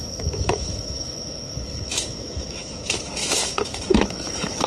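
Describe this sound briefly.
Rustling and rubbing from hands being wiped on a cloth towel and gear being handled.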